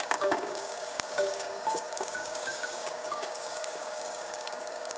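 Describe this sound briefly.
Food sizzling in oil in a frying pan.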